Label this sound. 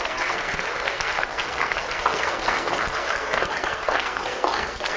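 applause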